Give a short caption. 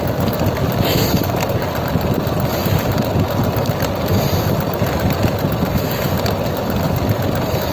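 Steady engine and road noise of a moving vehicle, a low even rumble with a few faint clicks.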